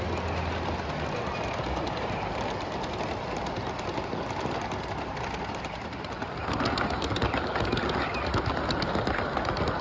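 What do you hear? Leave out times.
Large-scale model freight train's cars rolling along the track, a steady rolling sound.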